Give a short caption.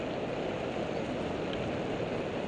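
Mountain bike riding fast down a dirt and gravel trail: a steady rush of wind on the mounted camera's microphone and tyre noise, with scattered rattles and clicks from the bike.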